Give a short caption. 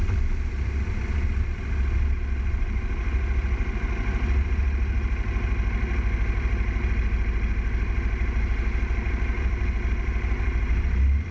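2000 Aprilia RSV Mille R's V-twin engine running at road speed, under heavy wind buffeting on the fairing-mounted camera's microphone.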